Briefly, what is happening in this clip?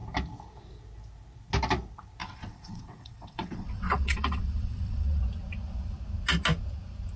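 Spoon and spatula knocking and scraping against a saucepan and a bowl as stew is served into the bowl.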